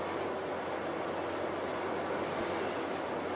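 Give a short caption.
Steady machinery noise of a crab processing line, with conveyors and motors running under a constant low hum.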